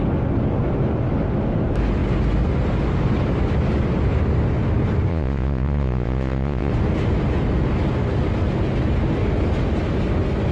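Steady, loud rumble of a cargo ship's engine and machinery, heard from its deck while the ship manoeuvres to turn and berth. About one and a half seconds in, the rumble becomes fuller and harsher.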